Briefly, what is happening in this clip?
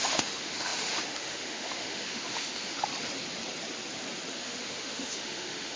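Shallow stream running over rocks.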